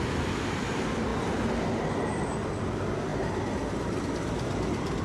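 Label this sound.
tram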